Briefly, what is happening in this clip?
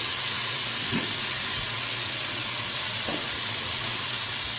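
Seasoned carne asada steak pieces sizzling steadily in a frying pan as they are turned over, with occasional light knocks of the spatula against the pan.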